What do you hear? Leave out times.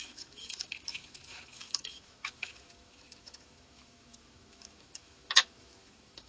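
Light clicks and knocks of wooden blocks and a metal drawer slide being set against chipboard.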